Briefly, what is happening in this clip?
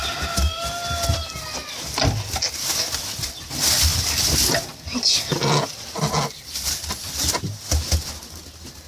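Checkered Giant rabbits mating on straw in a wooden hutch: scuffling and rustling in the straw, with loud bursts of handling noise against the phone's microphone.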